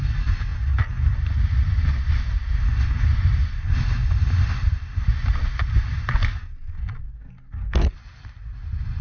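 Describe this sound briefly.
A 140 cm Barracuda 3D powsurf board, a snowboard ridden without bindings, running through powder, heard from the board's nose: a steady rushing hiss of snow over a heavy low rumble.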